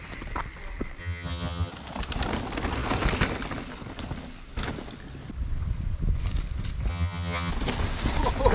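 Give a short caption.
Riding noise of a downhill mountain bike heard from a helmet camera as it descends a dirt trail: tyres on dirt, rattling and knocking from the bike, and a low rumble of wind on the microphone.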